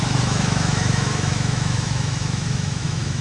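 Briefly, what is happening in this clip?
Steady low rumble of a running engine.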